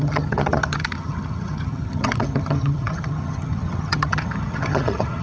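Plastic bottles handled and knocked in a plastic tub: scattered clicks and crackles in several short clusters, over a steady low rumble.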